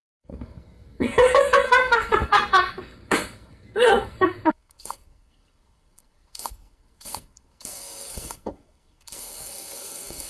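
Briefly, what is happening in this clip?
A run of loud, pitched vocal bursts.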